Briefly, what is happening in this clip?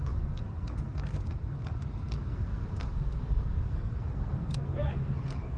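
A freshly landed jack being handled on a bass boat's deck.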